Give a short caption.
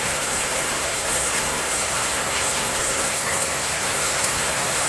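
Heavy rain pouring onto paving and foliage, a steady hiss of falling water.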